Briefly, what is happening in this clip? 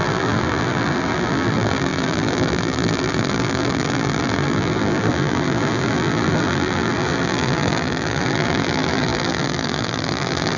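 Small engine running steadily at one constant speed, a dense continuous hum.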